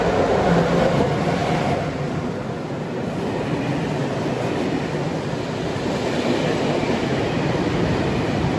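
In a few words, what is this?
freight train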